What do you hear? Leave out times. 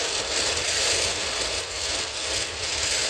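Lightning Hero ground fountain firework spraying sparks with a fine hissing crackle.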